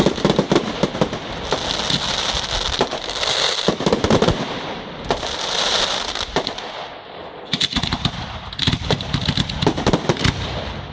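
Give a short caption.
Professional aerial firework display.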